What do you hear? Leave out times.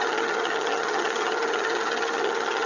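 Film projector running steadily: a fast, even clatter from the film-advance mechanism over a constant hum.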